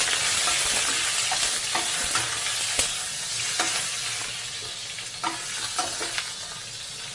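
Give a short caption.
Meat sizzling in hot oil in a wok.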